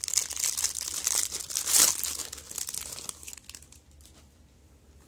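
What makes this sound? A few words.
plastic wrapper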